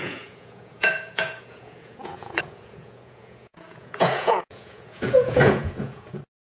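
Metal spoon clinking against a ceramic mixing bowl while stirring a thick, sticky filling: a few sharp ringing clinks. Near the end come louder knocks and handling noises, then the sound cuts off abruptly.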